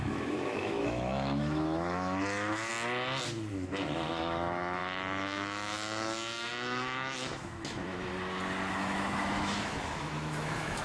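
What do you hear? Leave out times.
Small turbocharged four-cylinder Abarth 500 hatchbacks accelerating hard away, one after another. The engine note climbs through each gear and drops back at every upshift.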